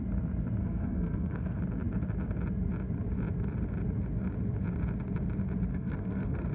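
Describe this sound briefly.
Jet engines of a Boeing 737 at takeoff thrust, heard from inside the cabin during the takeoff roll: a loud, steady engine noise with a whine over it.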